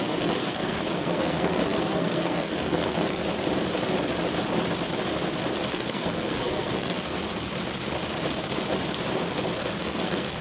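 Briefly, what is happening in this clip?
Steady noise of a car driving in rain, heard from inside the cabin: rain on the car and its tyres on the wet road, with a low engine hum underneath.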